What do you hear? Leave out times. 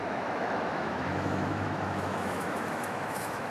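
A motor vehicle going by.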